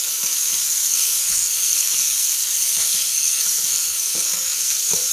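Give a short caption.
Pork ribs and sliced onions sizzling in oil in a wok, with a steady high hiss. A wooden spatula stirs them, knocking and scraping against the pan at irregular moments.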